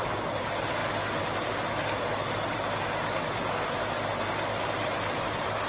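Backhoe-mounted hydraulic chain saw (QST3000D) running its chain against a stone block, over the Cat 432F2 backhoe's diesel engine with a steady low hum. The dense, even noise starts abruptly at the very beginning.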